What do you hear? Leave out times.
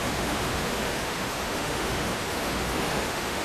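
Loud, steady hiss of static from an analog FPV headset's video receiver recording, with no motor tone in it.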